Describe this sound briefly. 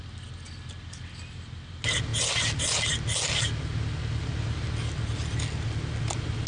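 Wood-shaving tinder and kindling being lit in a fire pit.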